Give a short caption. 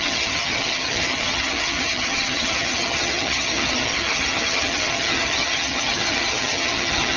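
Band sawmill running with its band blade cutting lengthwise through a large teak log: a steady, even hiss of blade through wood over the machine's hum.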